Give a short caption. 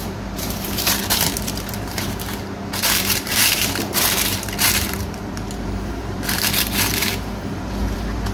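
A thin sheet of baking paper crinkling in several separate bursts as it is handled and spread out.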